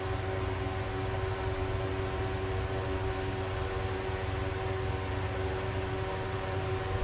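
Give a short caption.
A machine running steadily: an even hum with several constant tones over a hiss, unchanging throughout.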